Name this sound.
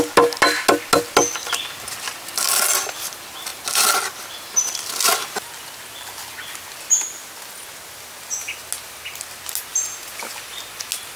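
knife chopping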